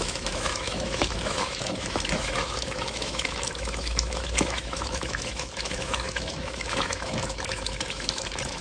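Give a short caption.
Thick bitterleaf soup bubbling at a boil in a pot while a wooden spoon stirs it, with many small pops and wet sloshing throughout.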